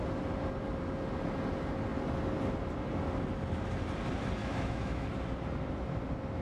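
Steady rumble of idling heavy machinery with a constant mid-pitched hum over it.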